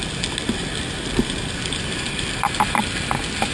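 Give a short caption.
Underwater sound picked up by a speargun-mounted camera in its housing.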